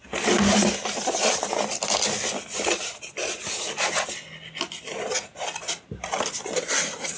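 Cardboard packaging being handled: box flaps pulled open and a paperboard tray sliding out of its sleeve, with irregular scraping and rubbing and sharp clicks, the loudest about half a second in.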